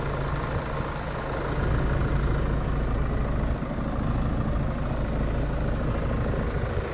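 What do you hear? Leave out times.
Kia Sorento 2.5 CRDi four-cylinder common-rail diesel engine idling steadily.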